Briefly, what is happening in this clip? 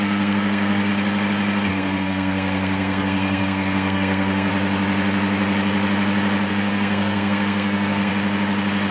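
Honda Dio scooter's small single-cylinder four-stroke engine running steadily at idle while its carburetor air screw is opened a little at a time to find the highest idle speed.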